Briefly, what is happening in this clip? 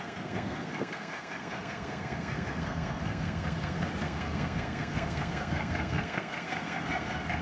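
WDM-3A diesel-electric locomotive's ALCO 251 sixteen-cylinder turbocharged engine running under load as it hauls a freight train, growing louder as it approaches.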